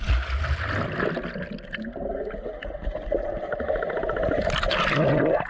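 A splash as an action camera plunges into a swimming pool, then muffled underwater gurgling and rushing of the churned water around the submerged camera. The sound grows loudest near the end and then cuts off sharply.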